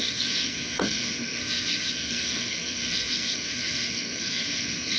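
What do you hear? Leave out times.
Loud night chorus of calling insects, a dense pulsing trill.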